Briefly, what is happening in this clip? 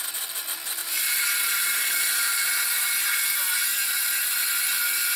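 Circular saw cutting through an OSB sheet.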